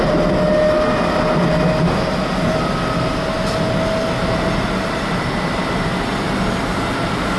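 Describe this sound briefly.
Keio 8000 series electric train running between stations, heard from inside motor car DeHa 8011: a steady rumble of wheels on rail with faint whining tones from the traction equipment.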